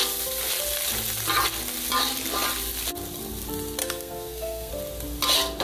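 Turkey berries sizzling in a hot wok while a metal spatula stirs and scrapes them against the pan. The sizzle thins out about halfway through, and the spatula keeps scraping as the berries are scooped out.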